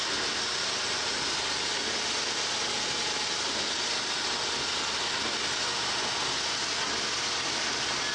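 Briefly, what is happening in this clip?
Twin-shaft concrete mixer running, its two paddle shafts turning and churning material in the trough: a loud, steady, even machine noise.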